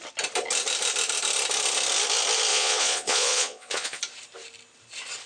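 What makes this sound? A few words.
impact wrench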